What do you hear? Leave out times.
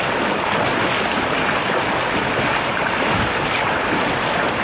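Steady rush of a fast-flowing river past a gravel bank, with some wind on the microphone.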